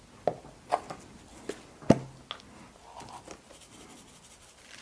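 Salt and pepper containers being handled on a wooden work table: a string of light clicks and knocks as one is set down and another picked up. The loudest is a single knock just after two seconds in, with a brief low ring.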